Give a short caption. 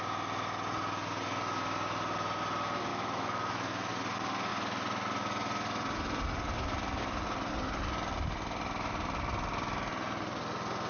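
Exmark Lazer Z zero-turn mower's 27 hp Kohler V-twin engine.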